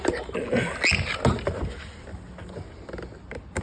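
Small plastic clicks, taps and scrapes as the glass of a next-gen Ford Ranger side mirror is handled and its heater element connectors are unplugged; the sharpest click comes about a second in.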